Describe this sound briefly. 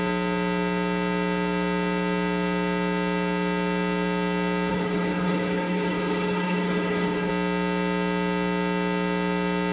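Steady electrical mains hum: a low, buzzy tone with a ladder of higher overtones that does not change.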